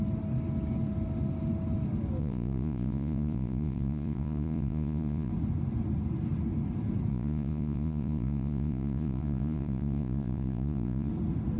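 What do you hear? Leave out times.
Steady cabin roar of a Boeing 777-300ER in descent, heard from a window seat by the wing: engine drone and airflow noise.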